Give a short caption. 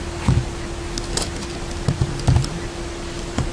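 Typing on a computer keyboard: irregular keystrokes, some in quick runs, over a steady low hum.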